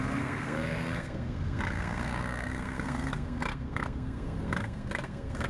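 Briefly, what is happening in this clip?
Yamaha RX-King single-cylinder two-stroke with a stock-style packed aftermarket exhaust, its revs rising and falling over and over as the throttle is blipped in slow traffic. The engine won't hold a steady idle, so it has to be kept revving.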